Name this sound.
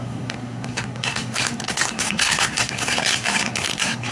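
plastic bag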